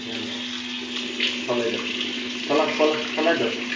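Bathroom tap turned on and water running steadily into the sink, starting abruptly.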